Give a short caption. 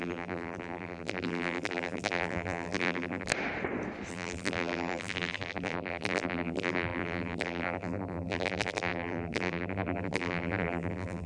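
Aerial fireworks display: shells bursting one after another, a dense run of sharp bangs and crackling with hardly a gap.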